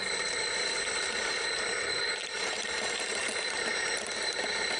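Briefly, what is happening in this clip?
Whine of 1/14-scale RC construction machines' electric motors and hydraulic pumps: a steady high-pitched whine with overtones, and a higher whine that cuts in and out several times. Scattered clicks and scrapes come from the tracks and blade working the sand.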